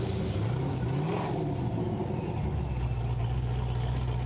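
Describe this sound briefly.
Engines of classic cars and trucks running as they drive past at low speed, a steady low drone.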